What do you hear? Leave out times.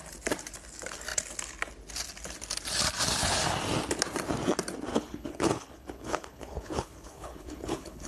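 Crushed ice crunched and chewed close to a lapel microphone, a rapid, irregular run of sharp cracks, with a metal spoon scraping through ice in a plastic container.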